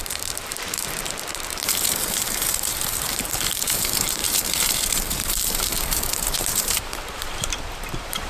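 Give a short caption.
Wood campfire crackling with scattered sharp pops.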